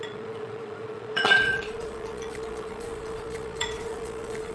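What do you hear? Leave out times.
Ice cubes dropped into empty glass tumblers.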